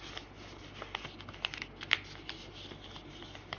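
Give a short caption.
A sheet of white paper being folded and refolded by hand, the creases pressed down: a run of irregular soft paper crackles and rustles over a faint low hum.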